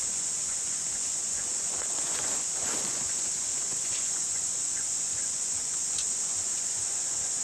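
Steady, high-pitched chorus of insects. Faint rustling about two to three seconds in, and a single sharp click about six seconds in.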